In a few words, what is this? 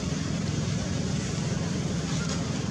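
motor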